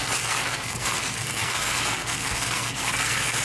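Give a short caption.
Disposable plastic gloves crinkling, with soft rustles and taps as gimbap slices are picked up and set into a plastic lunch box. It opens with a knife slicing through gimbap on a wooden cutting board.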